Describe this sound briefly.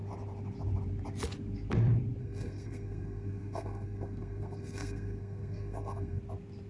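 Pelikan M600 fountain pen's fine gold nib writing cursive on a Rhodia pad: faint, soft scratching strokes on the paper.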